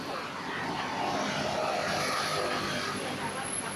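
A passing engine whose noise swells to a peak about halfway through and then eases off, over general street noise.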